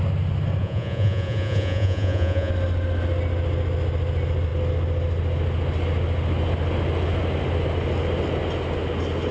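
Steady wind rush buffeting a bicycle-mounted camera's microphone while riding along a highway, mixed with road and traffic noise. A faint tone slowly falls in pitch through the first half.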